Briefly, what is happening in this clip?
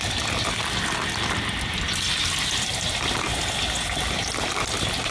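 Chicken wings deep-frying in peanut oil at about 350°F in a wok: a steady sizzle with scattered crackling pops.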